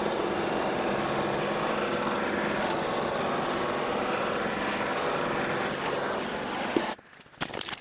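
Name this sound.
propane torch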